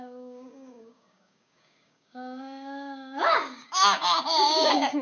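A baby laughing hard in quick repeated bursts from about three and a half seconds in. Before that, a voice holds a steady note twice, the second one sweeping sharply upward just before the laughter.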